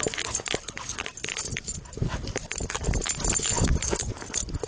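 A dog's running footfalls heard from a camera strapped to its body: a fast, irregular string of knocks and jolts as its paws strike dry leaves and dirt and the mount bumps against it.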